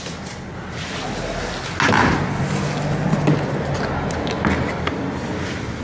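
Handling of a loose plastic phone back cover on a work mat: one sharp knock about one and a half seconds in, then a few faint taps and rubbing.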